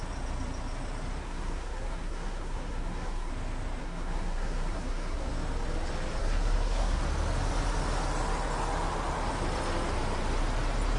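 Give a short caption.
Car driving through city traffic: a steady low rumble of engine and tyres on the road, swelling and easing slightly as it goes.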